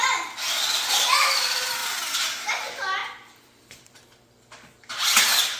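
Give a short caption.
A toddler squealing and babbling excitedly, with high rising squeals, broken by a few sharp knocks.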